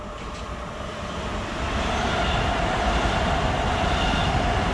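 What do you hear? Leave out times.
LIRR M7 electric multiple-unit train passing through the station at express speed.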